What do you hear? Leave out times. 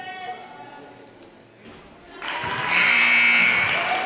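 A basketball bouncing on a gym's hardwood floor amid spectators' voices.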